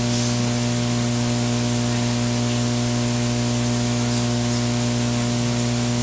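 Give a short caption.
Steady electrical mains hum in the audio system, a low buzz with a ladder of higher overtones over a faint hiss, unchanging throughout.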